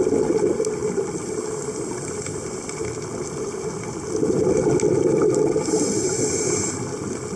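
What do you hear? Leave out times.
Scuba diver breathing through a regulator, heard underwater.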